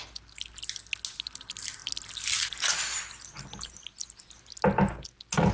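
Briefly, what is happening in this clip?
Soft, wet squishing of thick chocolate filling piped from a piping bag onto a cookie.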